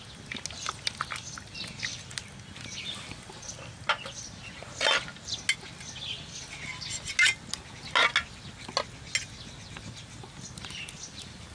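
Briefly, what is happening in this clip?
Metal spatula clinking and scraping against a metal wok and serving tray as braised pork intestines are lifted out: sharp, scattered clinks.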